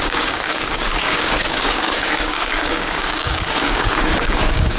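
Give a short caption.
Mountain bike descending a dirt singletrack: tyres rolling over loose dirt and rocks, with a constant clatter of small rattles and knocks from the bike.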